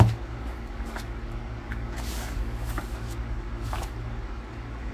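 Paper pages of a model kit's instruction booklet being handled and turned, with one sharp thump just after the start, a brief rustle about two seconds in and a few faint clicks, over a steady low hum.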